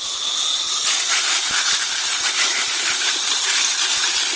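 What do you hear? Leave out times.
Garden hose spray nozzle jetting water onto tumbled rocks in a wire-mesh sieve, rinsing the tumbling grit off them.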